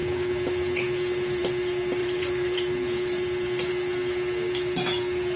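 A steady one-pitch hum with faint scattered clicks, and sharper clicks about four and a half seconds in and near the end: forks knocking on plates during a noodle meal.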